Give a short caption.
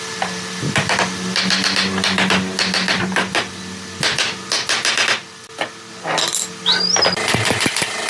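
Pneumatic nail gun driving nails into a wooden chair frame: sharp shots, some single and some in quick runs.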